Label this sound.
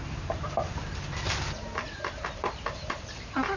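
boiling water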